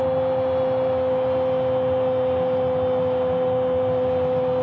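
A football commentator's long goal cry, a drawn-out "gooool" held on one steady note, over stadium crowd noise.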